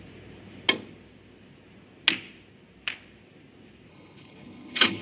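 Snooker balls clicking during a shot. The cue tip strikes the cue ball about a second in, then come sharp clicks of balls hitting each other and the cushions, with a quick cluster of clicks about five seconds in as the cue ball runs into the reds.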